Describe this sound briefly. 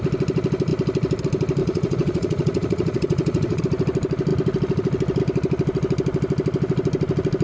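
Small engine of a motorized outrigger boat (bangka) running steadily at trolling speed, an even drone that holds one pitch with no revving.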